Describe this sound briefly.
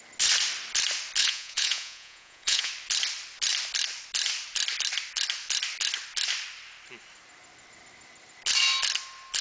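Suppressed short-barrelled AR rifle (Liberty Mystic suppressor) firing two quick strings of semi-automatic shots, each about fifteen rounds.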